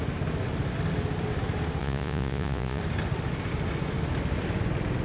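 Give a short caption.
Go-kart running at racing speed, heard from a camera mounted on the kart: a steady motor and drivetrain noise over a heavy low rumble, without breaks.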